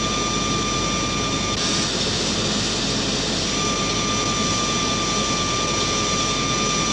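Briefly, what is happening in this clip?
High-speed punched-card reader running.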